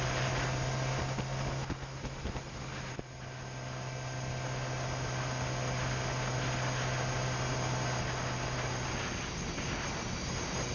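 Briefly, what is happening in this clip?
Motorcycle riding along the road, its engine running at a steady note over wind and road rush.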